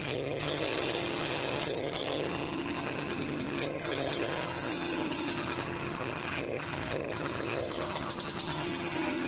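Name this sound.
ATV engine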